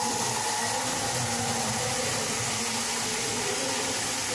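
Kitchen tap running a steady stream of water into a steel bowl of lentils, filling it to soak them: an even hiss.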